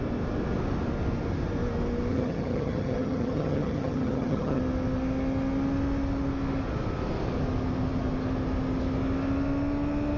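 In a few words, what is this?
motorcycle engine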